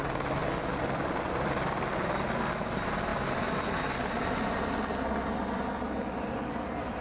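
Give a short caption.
Helicopter flying overhead: its rotor and engine make a steady rushing noise with a low hum underneath.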